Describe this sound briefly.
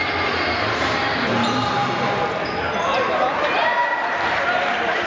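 Crowd chatter in a gymnasium with a basketball bouncing on the hardwood court during play, echoing in the hall.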